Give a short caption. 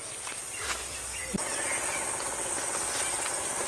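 Steady high-pitched chirring of insects, with a few faint ticks.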